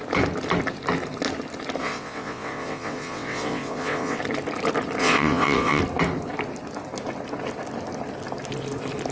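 A pot of fish stew simmering, with scattered knocks and clatter as fish pieces and a utensil go into the pot, most of them about five seconds in.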